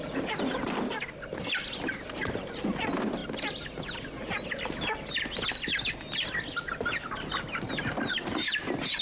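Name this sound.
chicken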